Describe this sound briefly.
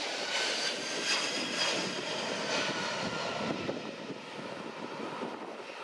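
Japan Airlines Boeing 767-300ER on landing approach, its two turbofan jet engines passing low overhead.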